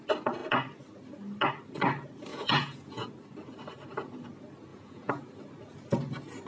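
Small plywood blocks and flat aluminium bars being set down and shifted on a workbench: a series of light wooden knocks and clacks, several in quick succession about half a second in, then more spaced out.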